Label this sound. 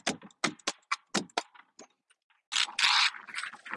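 roofing nailer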